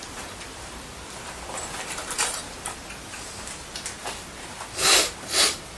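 A person moving about in a quiet room with wooden floorboards: faint scattered clicks, then two short scuffing or rustling noises half a second apart about four and a half seconds in, and a softer one near the end.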